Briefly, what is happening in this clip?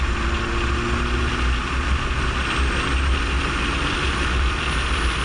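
A car driving at a steady pace, heard from an outside-mounted microphone: steady low wind buffeting on the microphone over continuous road and tyre noise.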